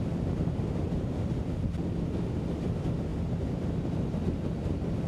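Steady low wind rumble buffeting the microphone over the drone of a boat's engine, cutting off suddenly at the end.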